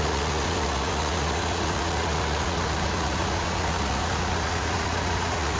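Forklift engine running steadily.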